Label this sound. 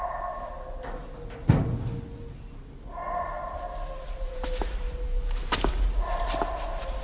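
voice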